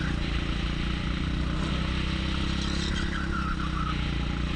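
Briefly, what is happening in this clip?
Go-kart engine running hard, heard close up from on board the kart.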